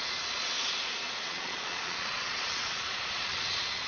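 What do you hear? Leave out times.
Boeing 757-200's two turbofan engines at taxi power as it rolls toward the runway.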